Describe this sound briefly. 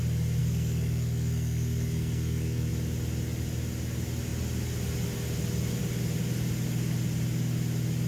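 Twin six-cylinder piston engines and propellers of a Beechcraft Baron B55 droning steadily in flight, heard inside the cabin as a constant low hum with several even tones.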